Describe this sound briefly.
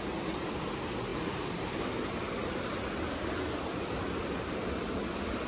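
Steady rushing of a waterfall and its stream.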